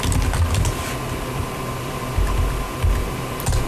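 Keystrokes on a computer keyboard: a quick run of typing, a pause, then more typing and one sharper key press near the end.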